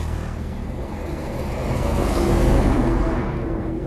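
A motor vehicle passing by, its engine and road noise swelling to a peak about three seconds in and then fading.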